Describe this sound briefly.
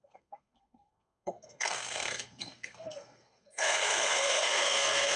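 Rustling noise close up on a microphone.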